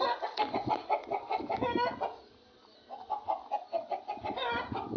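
A black hen clucking in two quick runs of short repeated notes, with a brief pause between them a little before the middle.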